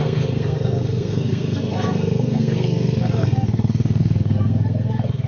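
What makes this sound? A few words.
motorcycle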